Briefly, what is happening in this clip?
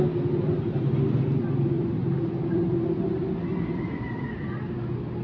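Street ambience: a steady hum of car traffic, with indistinct voices of passers-by.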